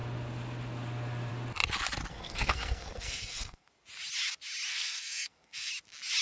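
A low steady hum for about two seconds, then rough scraping, and from about three and a half seconds in several separate short scratching strokes with silent gaps between them: tally marks being scratched onto a hard surface.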